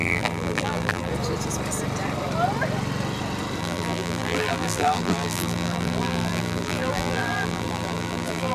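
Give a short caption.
Scattered voices of players and spectators calling across an open rugby field, over a steady low hum.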